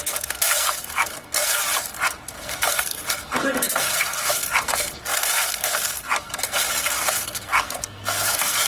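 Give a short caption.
Loose metal eyelets jingling and clinking continuously in the clear plastic hopper of a semi-automatic eyelet machine as they are worked down into its feed chute, filling the track before punching starts.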